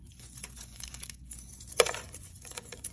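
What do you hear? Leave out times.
Hard reformed chalk blocks being crushed and crumbled by hand: irregular sharp cracks and snaps, with gritty crumbling and grinding of chalk between them.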